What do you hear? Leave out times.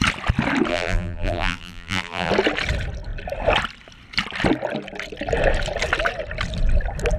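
Seawater sloshing and bubbling, heard muffled from below the surface, with irregular splashes and rushes.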